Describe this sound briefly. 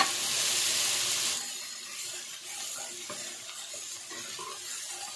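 Stir-fried vegetables and instant noodle cakes sizzling in a wok while a silicone spatula stirs and scrapes them.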